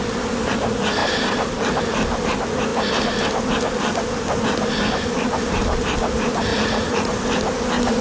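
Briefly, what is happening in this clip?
Honeybee colony humming steadily at an open hive.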